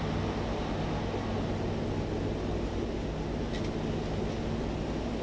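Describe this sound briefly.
Four Wright R-1820 Cyclone nine-cylinder radial engines of a B-17 bomber in flight, a steady drone with several low tones heard from inside the bare metal fuselage.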